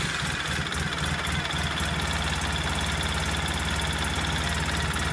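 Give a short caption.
An ATV's 700cc twin-cylinder engine starting up and settling into a steady idle, its fresh oil being run around after an oil change.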